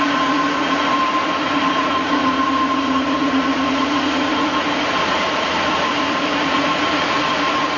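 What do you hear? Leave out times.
Boeing 777-200's jet engines running at low thrust with a steady whine over a rush of air.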